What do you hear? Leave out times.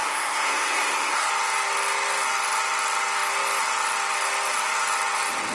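Bench drill press running steadily, spinning a Scotch-Brite pad on a flat-ended tool that is pressed down onto scrap aluminium to buff overlapping circular swirl marks (engine turning).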